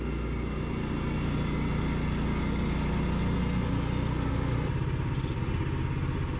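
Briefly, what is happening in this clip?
Woodland Mills HM122 bandsaw mill running, its engine under load and its band blade cutting lengthwise along a board.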